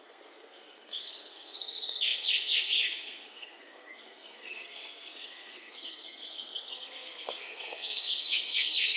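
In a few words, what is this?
songbird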